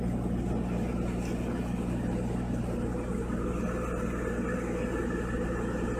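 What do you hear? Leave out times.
An engine on a fishing boat running steadily: an even, low drone that does not change.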